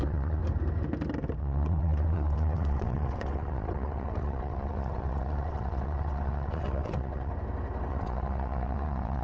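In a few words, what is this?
truck engine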